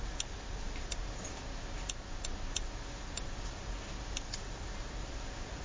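About nine light, sharp clicks at uneven intervals from a stylus tapping on a pen tablet as digits are handwritten, over a faint steady low hum.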